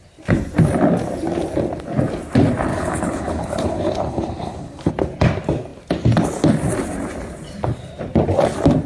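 Heelys wheels rolling over a hardwood floor, a continuous rumbling, broken by about five sharp knocks of shoes landing or stepping on the boards.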